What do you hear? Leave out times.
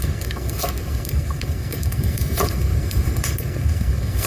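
Large kitchen knife slicing red onion on a round wooden chopping board: irregular sharp knocks of the blade hitting the board, a few of them much louder, over a steady low rumble.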